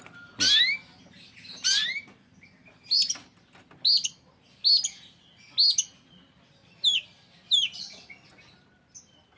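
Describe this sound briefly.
Long-tailed shrike (pentet) calling in its cage.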